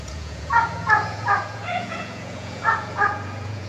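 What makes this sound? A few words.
vehicle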